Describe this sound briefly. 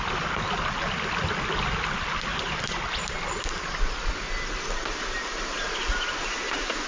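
Outdoor bush ambience with birds calling.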